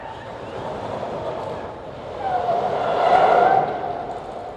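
Jeep Wrangler's engine working under load as it climbs a very steep ramp, swelling to its loudest about two to three seconds in, then easing off.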